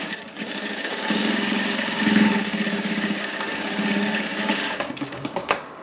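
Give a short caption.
Industrial single-needle sewing machine sewing a short seam.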